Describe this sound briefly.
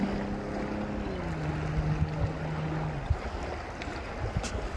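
A motor engine running with a steady hum.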